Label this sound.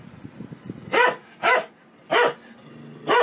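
dog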